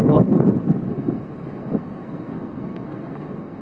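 Wind blowing over a phone's microphone: a steady noise, after a few spoken sounds in the first second.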